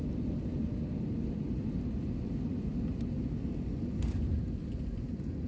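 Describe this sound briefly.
Jet airliner cabin noise on the ground after landing: a steady low rumble of engines and rolling wheels.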